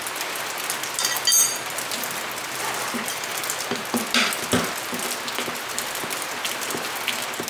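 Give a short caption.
Steel tire irons clinking and scraping against a spoked dirt-bike rim as the tire bead is levered off: scattered knocks and clicks.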